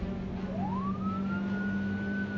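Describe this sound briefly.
Police car siren wailing.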